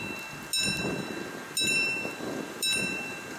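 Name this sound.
crossing bell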